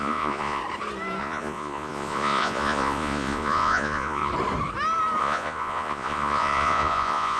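Car being slid around, its tires squealing in long drawn-out squeals, with the engine revs rising and falling underneath.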